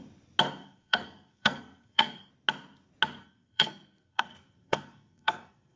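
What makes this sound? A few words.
saw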